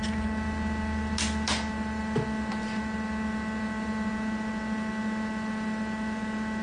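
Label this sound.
hum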